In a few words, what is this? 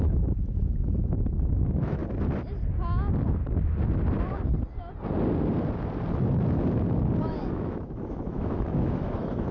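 wind noise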